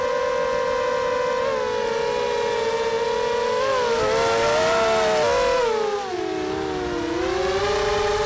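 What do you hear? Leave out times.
Brushless motors and propellers of a QAV250 racing quadcopter whining, heard from its onboard camera. The pitch holds steady.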